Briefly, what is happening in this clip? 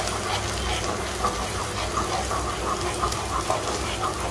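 Thick banana paste frying in ghee in a nonstick kadai, stirred and squelched with a wooden spatula: a steady sizzle with many small irregular pops and clicks.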